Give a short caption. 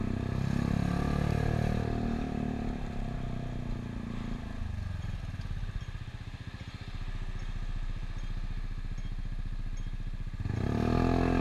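Yamaha Cygnus 125 cc single-cylinder scooter engine under way.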